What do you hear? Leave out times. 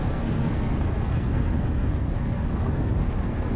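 Steady wind and road noise from a moving vehicle, with wind rushing over the microphone.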